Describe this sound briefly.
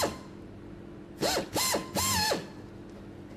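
Small electric drill run in short trigger bursts to drill small holes through a plastic bumper tab: two sets of three quick whirs, each rising in pitch as the motor spins up and dropping as it stops.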